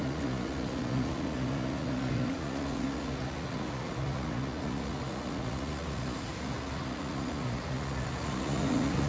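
Class 168 diesel multiple unit's underfloor diesel engines under power as the train pulls out of the station, a steady low engine drone. The note rises slightly and grows louder near the end as the train draws closer. Unit 168 001 is dragging a second unit, 168 326.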